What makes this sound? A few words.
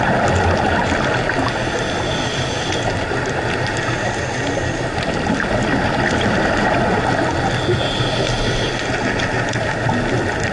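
scuba regulator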